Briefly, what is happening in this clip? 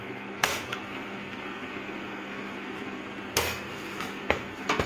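Plastic snap clips of an HP LCD monitor's bezel and back cover clicking loose as a flat screwdriver pries the case apart: irregular sharp clicks and snaps, some louder than others, over a steady background hum.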